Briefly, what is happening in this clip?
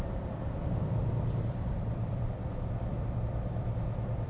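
Scania P410 truck's diesel engine running, heard from inside the cab.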